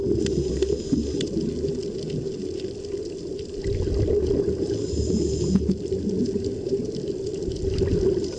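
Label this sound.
underwater bubbles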